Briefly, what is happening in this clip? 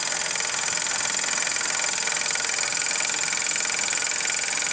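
Mastrand toy steam traction engine running steadily at speed, its rear wheels spinning on a rolling road of ball-bearing rollers.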